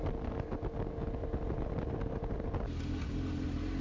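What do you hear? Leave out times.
Motorcycle engine running at a steady speed with heavy wind buffeting on the camera microphone.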